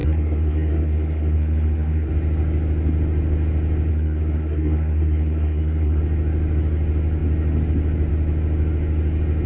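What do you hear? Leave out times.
An engine running steadily at constant speed: a deep, even hum that does not change.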